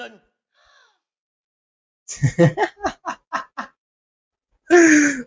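A man laughing: a quick run of short laughing bursts about midway, then one louder, breathy laugh near the end.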